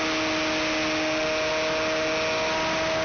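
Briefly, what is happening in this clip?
Electric motor and propeller of an Aerobird Extreme RC airplane, heard very loud from the camera riding on the plane: a steady whine holding one pitch over a constant hiss.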